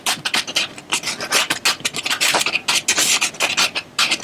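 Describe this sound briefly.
A drawing tool scratching across paper in quick, continuous strokes as an elephant is sketched.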